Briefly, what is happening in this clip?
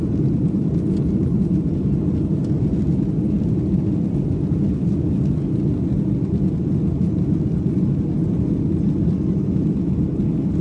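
Steady low cabin rumble of a Boeing 737-900 climbing after takeoff: its CFM56-7B engines and the airflow heard through the fuselage by the wing, unchanging throughout.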